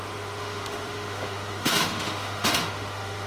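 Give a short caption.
Steady hum of a running electric oven that grows louder as its door swings open.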